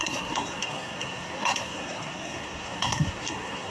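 A metal spoon clinking against a plastic bowl while scooping food to the mouth: five or six short, sharp clinks at irregular intervals, the loudest near the end.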